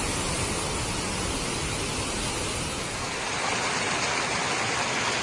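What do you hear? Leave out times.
Floodwater of the Bogatha waterfall and its river rushing steadily, swollen by heavy rain.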